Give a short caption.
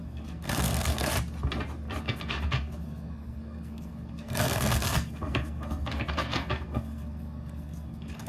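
A deck of oracle cards being riffle-shuffled by hand on a wooden table.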